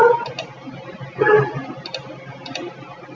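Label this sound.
computer mouse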